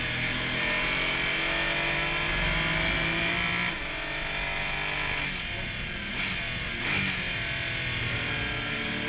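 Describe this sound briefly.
Porsche Cayman race car engine at racing speed, its pitch climbing through the gears with short drops at each shift.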